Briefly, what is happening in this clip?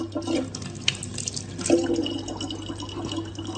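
A dozen or so short noisy bursts at irregular spacing.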